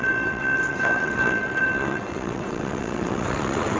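A long train of cars rolling past with a steady rumble. A high steady ringing tone over it stops about two seconds in.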